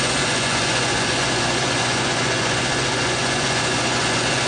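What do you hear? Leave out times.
EMD F40PH-2 diesel locomotive's 16-cylinder 645 engine running at a steady speed close by, with no change in pitch or level, a deep drone under several steady high tones.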